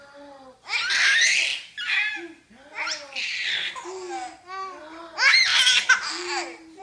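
A baby of about four and a half months laughing hard while being tickled, in several high-pitched outbursts with breathy catches between them, loudest about a second in and again about five and a half seconds in.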